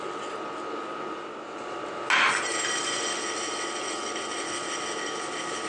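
Dishware set down with one sharp clink about two seconds in, followed by a clear metallic ring that slowly fades; before it only faint kitchen handling sounds.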